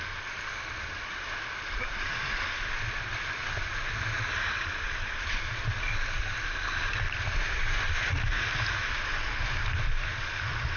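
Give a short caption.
Whitewater rapids rushing around a kayak, with paddle splashes and irregular low thumps on the microphone.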